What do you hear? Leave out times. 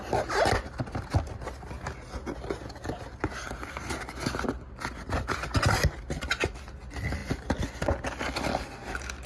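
Handling noise from a cardboard trading-card box being opened by hand: the flaps worked open with scraping and tearing, and the foil card packs slid out and set down with crinkling and rustling.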